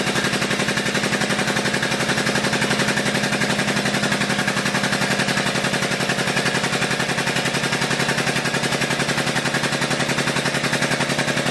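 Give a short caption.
Air-over-hydraulic pump driving a tube bender's hydraulic ram, running in a loud, rapid, even chatter as it slowly pushes the ram out on only about 40 PSI of air.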